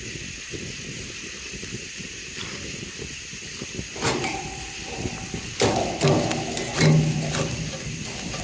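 Metal tongs and a utensil scraping and clanking against a charcoal grill's iron grate and a skillet as the coals are stirred to get the fire going again. The clanks start about halfway through and are loudest in a cluster a little later. A steady high-pitched hum sits behind them.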